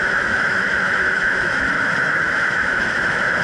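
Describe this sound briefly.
Jet ski running at a steady cruising speed: an even engine and water-jet drone with the rush of spray from the wake, holding the same pitch and level throughout.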